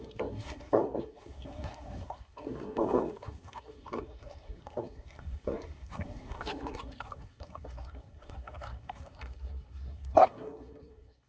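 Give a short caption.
A litter of puppies eating noisily from a plastic bucket: quick irregular lapping and slurping with brief dog vocal sounds as they jostle.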